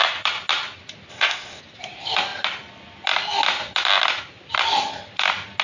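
Wahl Super Taper hair clipper running with a harsh clattering, rattling noise, the 'kletek kletek' of a faulty clipper. The clatter comes in uneven bursts, several times, with short gaps between.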